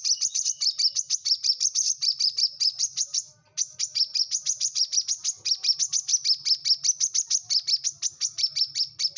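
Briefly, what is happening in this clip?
Male brown-throated sunbird singing: long runs of rapid, evenly repeated high chirps, broken by short pauses and by a few lower twittering phrases.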